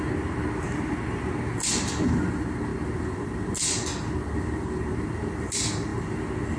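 Grooming scissors snipping through a Persian cat's long fur: three crisp snips about two seconds apart, over a steady low hum.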